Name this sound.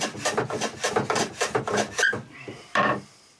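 hand plane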